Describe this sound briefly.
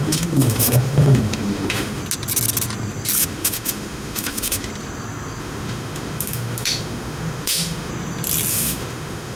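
Ratchet wrench clicking in short runs, with metallic clinks, as the clutch cover bolts are loosened one after another.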